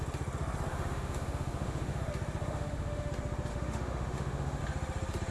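Motorcycle engine running at low revs with a fast, even chug as the bike rolls slowly into a parking spot.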